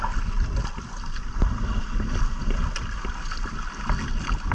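Wind buffeting the microphone over water lapping at a small outrigger boat, with a few faint ticks.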